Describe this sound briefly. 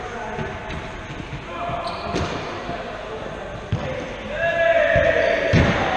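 Indoor five-a-side football on a wooden sports-hall floor: the ball is kicked and bounces in a string of sharp thuds, and players shout now and then, all echoing in the large hall.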